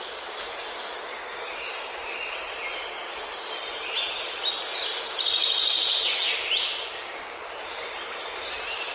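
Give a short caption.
Wild birds calling over steady outdoor background noise.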